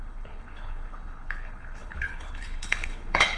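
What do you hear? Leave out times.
Scattered light clinks and knocks of hard objects.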